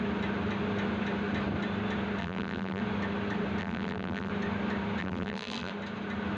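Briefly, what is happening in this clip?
A MICO diesel fuel-pump test bench running steadily, driving a common-rail pump with a steady hum and a fast, even ticking.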